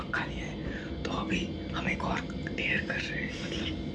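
A person whispering, with a faint steady hum underneath.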